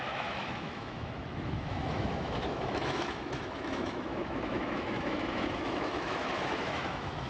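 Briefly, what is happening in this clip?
Wooden roller coaster train running along its track.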